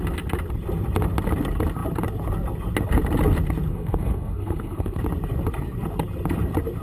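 Wind buffeting a camera microphone on a small boat, with choppy water slapping the hull in irregular knocks and thumps.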